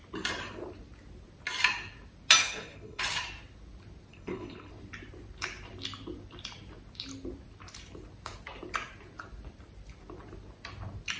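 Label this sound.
spoon and bowl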